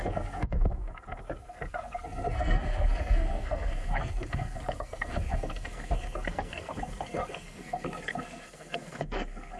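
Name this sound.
kayak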